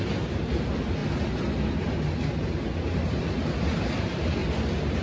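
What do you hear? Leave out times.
Steady rumble of a passenger train running at speed, heard from its open doorway, with a few faint clicks from the wheels over the track.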